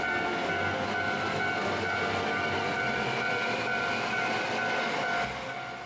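Hankyu electric commuter train running past a station platform, its wheels and motors rumbling as it draws away; the sound drops off about five seconds in as the last car passes.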